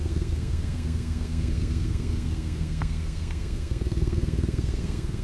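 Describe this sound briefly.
Cheetah purring steadily.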